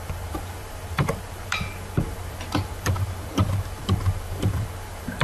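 Irregular light clicks at a computer, a dozen or more spaced unevenly, over a low steady hum.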